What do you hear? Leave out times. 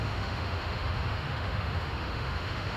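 Space Launch System RS-25 liquid-hydrogen/liquid-oxygen rocket engine firing steadily in a hot-fire test: a continuous deep rumble under a dense hiss, holding level with no change in thrust.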